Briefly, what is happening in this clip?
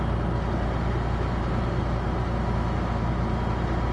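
Heavy tow truck's engine running steadily.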